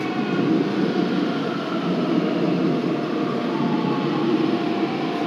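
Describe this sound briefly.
Busan Metro Line 2 subway train running, heard from inside the car: a steady rumble of wheels on track, with the motors' whine tones slowly shifting in pitch.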